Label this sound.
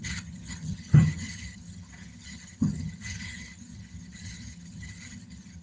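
thump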